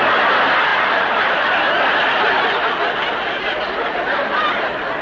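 Studio audience laughing in response to a joke, starting abruptly and slowly dying away.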